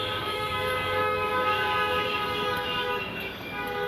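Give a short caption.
Street traffic with a vehicle horn sounding long, steady tones over a constant traffic hum.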